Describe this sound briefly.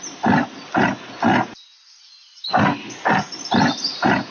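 Yak grunting.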